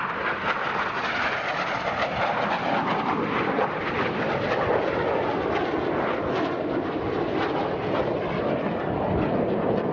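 Jet noise from a Red Arrows BAE Hawk T1's Adour turbofan as it flies past close by and pulls away. The even rush holds steady in loudness, and its pitch sinks gradually as the jet recedes.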